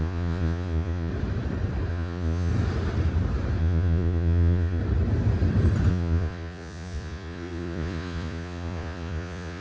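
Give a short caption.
Freight train passing.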